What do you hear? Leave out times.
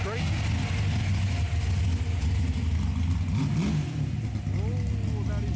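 Loud car engine rumbling steadily at low revs close by, from a modified car on the street, with people's voices over it.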